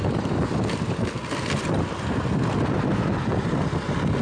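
Wind buffeting the microphone of a phone carried on a moving motorcycle, a loud, uneven low rumble, with the bike's engine and road noise mixed in.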